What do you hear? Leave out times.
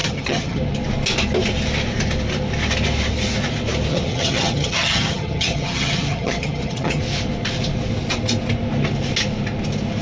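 Kitchen work clatter in a commercial pizza kitchen.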